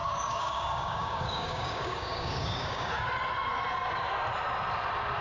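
Sports-hall ambience during a ball game: indistinct distant voices and short, thin high squeaks like shoes on a court floor, over a steady low rumble.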